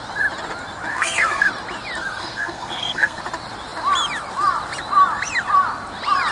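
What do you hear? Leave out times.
A flock of ducks and gulls calling on a pond: a steady chatter of many short whistled calls.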